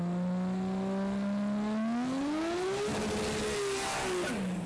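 Drag car's engine revved hard at the start line, with tyre smoke pouring off spinning rear wheels. The revs climb in two steps and hold high, with a rising hiss of tyre noise in the middle, then fall away near the end.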